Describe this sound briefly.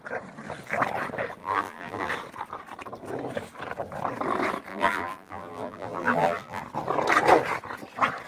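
A Boxer and a Boston Terrier play-fighting in snow.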